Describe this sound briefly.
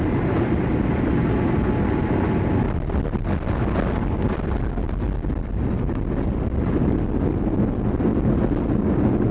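Steady roar of a Boeing 787-8 airliner's engines and airflow heard from inside the passenger cabin as it comes in to land.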